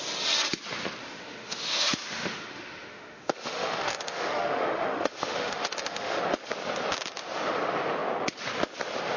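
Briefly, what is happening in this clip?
Aerial fireworks display: shells bursting one after another in quick succession, many sharp bangs over a steady hiss.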